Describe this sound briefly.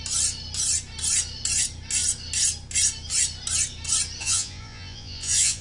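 A serrated kitchen knife being sharpened on a tapered sharpening rod.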